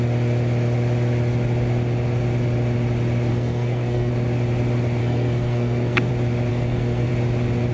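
Extra 300 aerobatic plane's piston engine and propeller in steady cruise, a constant low drone with a hiss of airflow over it, heard inside the closed cockpit. A single short click comes about six seconds in.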